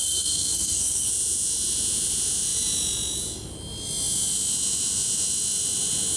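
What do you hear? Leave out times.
Radio-controlled Helimax Blackhawk scale helicopter in flight: a loud, high-pitched whine from its motor and rotors.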